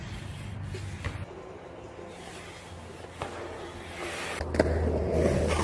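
BMX bike riding a concrete skatepark bowl: low tyre rumble with a few sharp knocks. It grows louder about two-thirds of the way through, with a hard knock and a peak near the end.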